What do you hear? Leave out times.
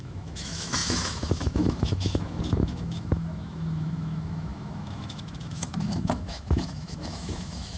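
Paper pages of a printed booklet being turned and handled.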